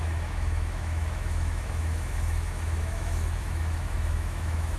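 Steady low rumble with a slow, even pulse from Bulleid West Country class steam locomotive 34046 Braunton, standing at the platform.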